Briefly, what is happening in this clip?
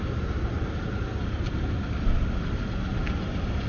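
Road vehicle noise.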